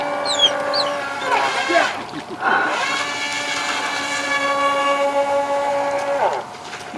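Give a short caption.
A radio-controlled boat's motor whines at a steady pitch out on the water.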